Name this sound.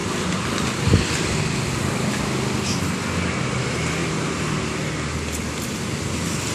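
traffic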